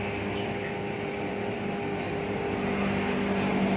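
Cordless electric hair clipper running with a steady hum while it trims the short hair at the back of the neck, a little louder near the end.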